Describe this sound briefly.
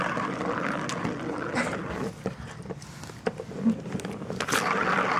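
Ball rolling round the plastic track of a circular cat scratcher toy, a continuous rolling rattle with scattered knocks and clicks as a puppy paws and noses at the toy.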